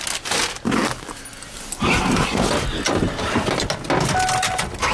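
Car keys jangling and a bag rustling as someone settles into a Ford's driver's seat and goes for the ignition. A steady high tone comes on a little over four seconds in.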